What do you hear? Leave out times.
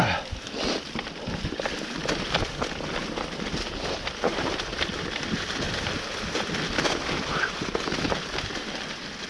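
Enduro mountain bike riding fast down a trail covered in dry leaves: tyres crunching and rustling through the leaf litter, with frequent sharp knocks and rattles from the bike over bumps.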